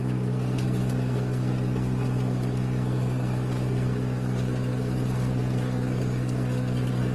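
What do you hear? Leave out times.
Engine of an ASV compact track loader running steadily at working speed while driving a hydraulic power rake through loose soil, a constant low hum with a rough haze on top.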